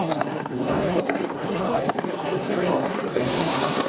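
Wagner SprayPack 18V cordless airless paint sprayer spraying paint onto a board: a steady hiss of paint atomising at the spray gun tip, with the backpack pump running really quiet. Crowd chatter runs behind it.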